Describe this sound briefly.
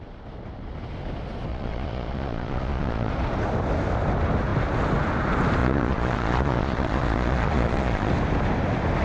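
Steady road and wind noise of a car driving at highway speed, picked up by a camera in the moving car.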